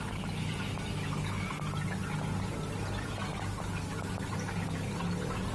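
Aquarium water bubbling and dripping: air bubbles rising and popping, with scattered sharp drip-like plinks, the loudest a little under two seconds in. A steady low hum from the tank's pump runs underneath.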